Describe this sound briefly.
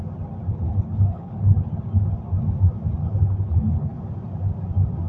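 Low, uneven rumble of a road vehicle driving at speed on a highway, heard from inside the cabin: tyre and engine noise.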